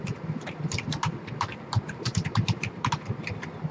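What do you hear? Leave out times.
Computer keyboard being typed on.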